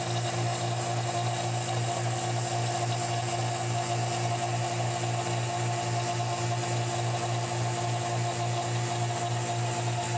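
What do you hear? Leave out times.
Electric vacuum pump running steadily with an even hum, drawing a vacuum former's membrane down over heated Kydex to form a holster.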